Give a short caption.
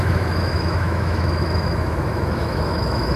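Steady hum of road traffic, cars and motorcycles running along a multi-lane road, with no sudden sounds standing out.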